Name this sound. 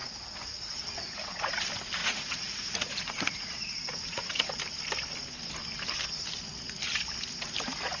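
water pouring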